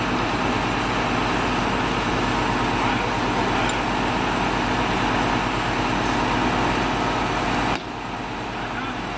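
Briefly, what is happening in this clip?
A machine running steadily, like an engine idling, with a fine rapid low pulsing and a faint steady hum; faint voices are mixed in. The level steps down abruptly several times where the footage is cut.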